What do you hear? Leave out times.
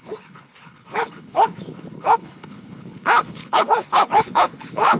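Dogs barking in quick runs of short, high barks.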